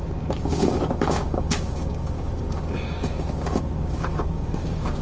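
Steady low room hum with a few faint clicks and rustles of small objects being handled out of view.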